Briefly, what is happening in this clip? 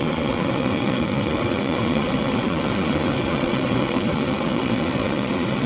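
Handheld gas blowtorch on a screw-on canister burning with a steady, even rushing noise. The flame is playing on the steel eye of a suspension arm, heating the bush housing so the bush can be knocked out.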